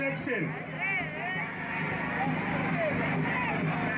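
A man speaking over a microphone and loudspeakers, with crowd babble behind him.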